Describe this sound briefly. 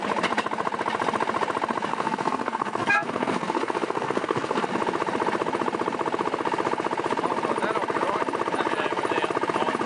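A rail section car's (speeder's) small engine running steadily as the car travels along the track.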